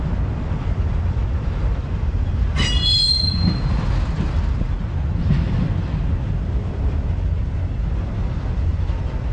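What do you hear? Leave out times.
Autorack freight cars rolling past at close range.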